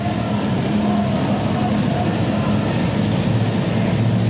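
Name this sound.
pulling tractor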